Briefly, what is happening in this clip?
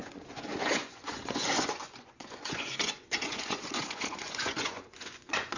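Foil trading-card packs crinkling and rustling as they are tipped out of a cardboard box and gathered into a stack by hand, with irregular scrapes throughout.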